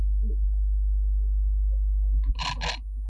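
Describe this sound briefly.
Low steady electrical hum of an auditorium sound system through an open microphone.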